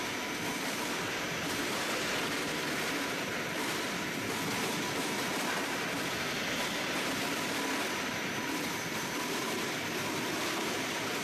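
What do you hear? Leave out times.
Apple-juice processing machinery running: a continuous, even machine noise with a faint steady whine, unchanged in loudness throughout.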